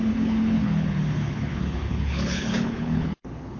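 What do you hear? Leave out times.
Scissors snipping through a thick lock of long hair.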